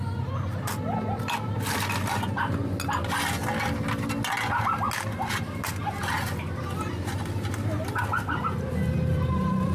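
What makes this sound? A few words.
bearing rollers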